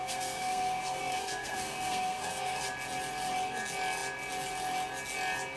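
Clog-copying lathe running: a steady motor whine under a continuous rasping, shaving noise as its cutter carves the outside shape of a wooden shoe, tracing a model the way a key is duplicated.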